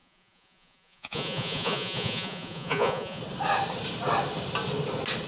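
Food sizzling in a steel pot on a wood-fired stove while it is stirred with a spoon: a steady sizzle with repeated scraping and clinking strokes against the pot, and one sharp knock about three-quarters through. It begins after a second or so of silence.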